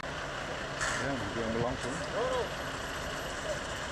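Fire engine idling steadily, a low even hum, with a few short voices over it.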